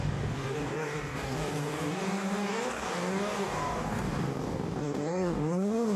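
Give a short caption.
Rally cars driven hard through corners, one after another. Their engines rev up and drop back repeatedly through gear changes and lifts.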